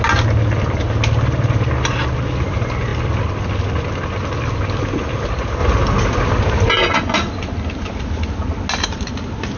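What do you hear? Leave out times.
Metal cooking pots and lids being handled, with scattered clinks and knocks, over a faint steady sizzle.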